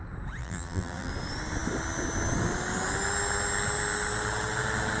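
Align T-Rex 450 Pro flybarless RC helicopter's electric motor and rotor spooling up: a whine starts about half a second in, rises in pitch over a few seconds, then holds steady at head speed. Wind rumbles on the microphone underneath.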